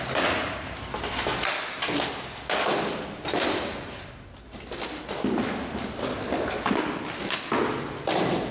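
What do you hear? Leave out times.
Rattan swords striking shields and armour in SCA heavy armoured combat: an irregular series of sharp cracks and thuds, each echoing in a large hall.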